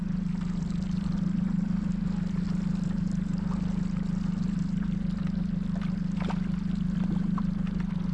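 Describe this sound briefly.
Boat motor running steadily, a constant low hum, with water trickling and splashing around the hull.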